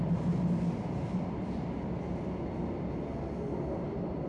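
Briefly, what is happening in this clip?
Singapore MRT train running, heard from inside the carriage: a steady low rumble and drone of wheels on rail.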